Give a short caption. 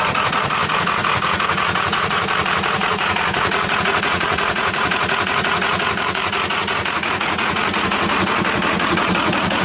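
Ford Power Stroke V8 turbo diesel idling with a steady, fast, even clatter, heard at the open engine bay.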